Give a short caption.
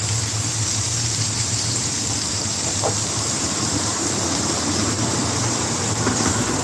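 Steady sizzling of pancake batter and sliced sausage cooking on a hot electric griddle, with a low hum underneath.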